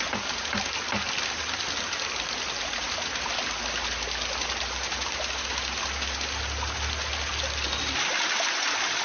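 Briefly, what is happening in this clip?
Steady rushing of running water, like a stream.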